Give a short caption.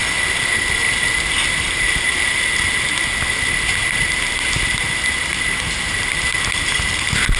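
A vehicle driving slowly, its steady running and road noise heard from inside the cabin.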